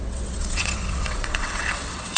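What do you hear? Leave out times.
Steel tape measure blade being pushed and dragged under a car seat, with faint, sharp metallic clicks.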